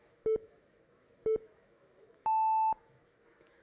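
Quiz-show countdown timer beeping: two short low beeps a second apart, then a longer, higher beep about half a second long marking that time is up.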